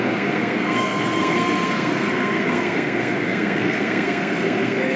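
Automatic tunnel car wash running: spinning cloth brushes, water sprays and drive motors make a steady din, with a faint thin whine for a couple of seconds about a second in.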